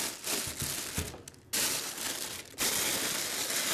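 Thin plastic bag crinkling and rustling as it is wrapped around a full-size football helmet, with a brief lull about one and a half seconds in.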